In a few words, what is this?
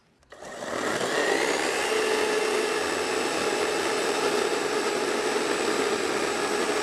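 chainsaw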